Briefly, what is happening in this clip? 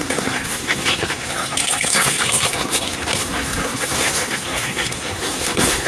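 A beagle panting close by, with rustling of grass and brush.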